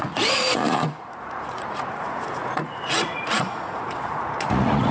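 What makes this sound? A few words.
cordless drill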